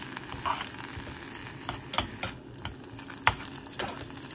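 Sliced pork and onions sizzling in a granite-coated pot as they are stir-fried, with several sharp clicks of chopsticks knocking against the pot.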